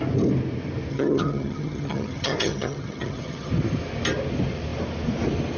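A semi-truck with an empty container trailer: a steady low rumble with about five sharp metal clanks and knocks spaced irregularly, a second or so apart.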